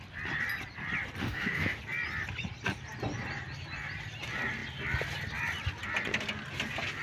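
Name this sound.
bird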